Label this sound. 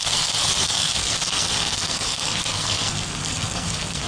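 frying burgers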